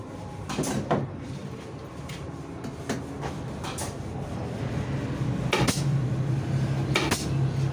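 Wooden frame strips knocking against a wooden workbench as they are handled and set in place, a series of sharp knocks with the strongest near the end. A low steady hum starts about halfway through.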